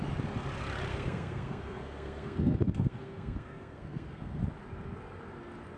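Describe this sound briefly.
Street traffic.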